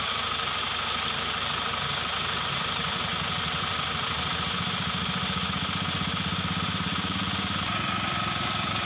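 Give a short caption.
An engine running steadily with an even low chug, under the continuous hiss and splash of a heavy jet of pumped water from a large hose pipe striking a tractor's tyre.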